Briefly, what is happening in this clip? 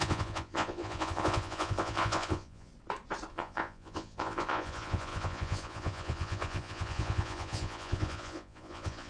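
Kitchen knife rapidly chopping garlic on a white cutting board: runs of fast taps of the blade on the board, broken by short pauses, over a steady low hum.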